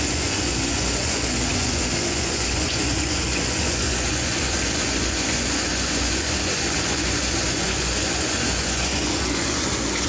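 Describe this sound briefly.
Onion pakodi deep-frying in hot oil: a steady sizzle while a spoon turns the fritters.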